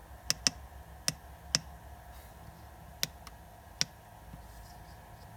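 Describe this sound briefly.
Plastic keypad button on an IPC/CCTV tester being pressed again and again, about eight sharp clicks, some in quick pairs. The presses are on the power button of a tester that will not come on.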